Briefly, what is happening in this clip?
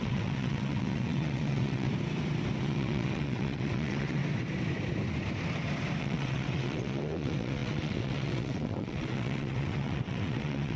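Ride on a motorcycle through heavy traffic: a steady engine hum mixed with the road noise of the cars, buses and scooters around it.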